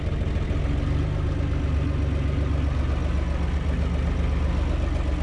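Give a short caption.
UTB 445 tractor's four-cylinder diesel engine idling, heard from inside the cab.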